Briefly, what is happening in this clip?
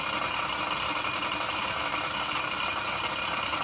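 Wilesco D6 model steam engine running with a steady hiss.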